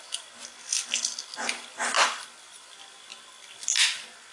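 Small plastic clicks and scrapes as the cover of a Sony SBH50 Bluetooth headset is pried loose by hand, with two sharper snaps, about two seconds in and about four seconds in.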